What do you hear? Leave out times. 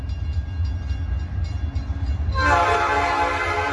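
Freight locomotive's Nathan P5 five-chime air horn sounding several chords.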